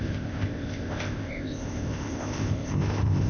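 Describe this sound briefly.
Industrial post-bed sewing machine stitching leather boot uppers.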